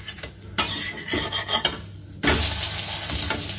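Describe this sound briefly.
A metal spatula scraping and clicking against a flat tawa as a pancake is turned over.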